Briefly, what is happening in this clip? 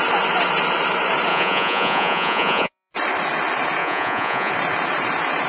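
Large emergency vehicle's engine idling with a steady hum.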